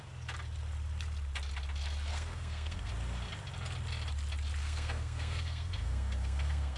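Jeep Wrangler TJ's engine running at low revs as it crawls over rocks, the throttle swelling and easing several times, with scattered sharp clicks and knocks from the tyres and chassis working over the stones.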